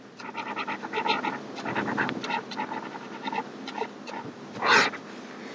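Stylus writing on a screen: a run of short scratching strokes and taps as words are handwritten, with one louder, longer stroke about four and a half seconds in.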